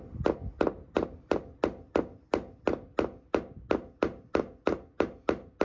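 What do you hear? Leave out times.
Hammer tapping the small nail of a plastic cable clip into thin stucco.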